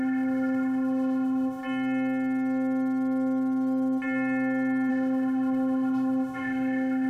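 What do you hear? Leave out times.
Organ playing slow, sustained chords over a steady low note.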